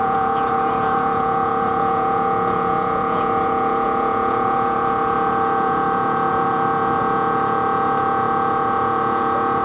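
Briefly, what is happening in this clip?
Airbus A350's Rolls-Royce Trent XWB turbofan engine at climb thrust just after takeoff, heard inside the cabin: a steady drone with several held tones over a rushing hiss.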